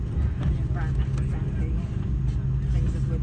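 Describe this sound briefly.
Cabin noise of an Airbus A330-243 taxiing: a steady low rumble from its Rolls-Royce Trent 700 engines and the wheels rolling on the taxiway, with faint voices in the cabin.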